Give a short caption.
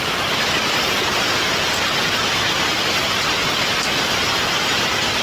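Steady rain falling, a constant hiss that holds evenly throughout.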